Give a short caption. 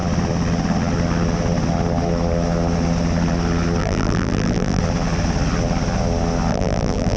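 Sikorsky S-92 coastguard helicopter running steadily with its rotors turning: a loud, even low drone from the rotors and engines, with a steady high turbine whine over it.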